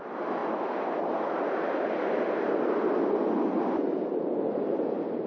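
A steady, rushing, engine-like roar that fades in quickly at the start; its upper hiss drops away about three and a half seconds in.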